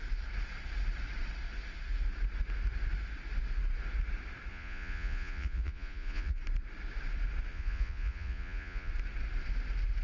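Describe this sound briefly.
Wind buffeting a helmet-mounted camera's microphone during a fast ski descent, a steady low rumble over the continuous hiss of skis on snow.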